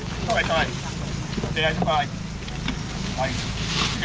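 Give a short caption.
Several people talking and calling at once among a market crowd, over a continuous low rumble.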